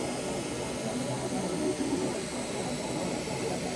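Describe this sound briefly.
Ultimaker 3D printer printing: a steady whirring hiss from its cooling fans, with a faint high whine from the stepper motors that rises and falls as the print head moves over the bed.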